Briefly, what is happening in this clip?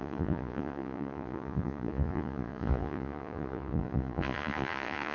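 Fireworks and firecrackers going off all across a city.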